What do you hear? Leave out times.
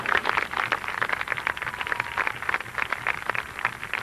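Audience applause.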